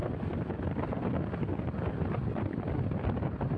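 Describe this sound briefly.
Steady rush of wind buffeting the microphone at the side window of a moving car, with road noise underneath.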